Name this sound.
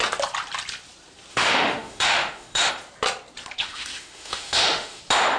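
hammer on anvil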